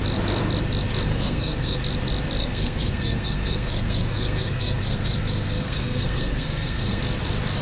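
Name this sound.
cricket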